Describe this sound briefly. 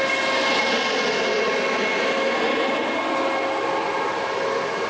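Freight train of open coal wagons rolling past close by, with a continuous noise of wheels on rail.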